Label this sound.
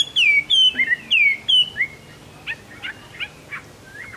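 hwamei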